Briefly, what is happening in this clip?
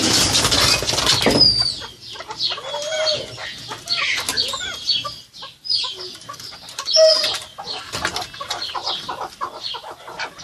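Alectoris partridges (kekliks) calling in runs of short, rapid clucking notes, the chuckling calls of a male courting a female.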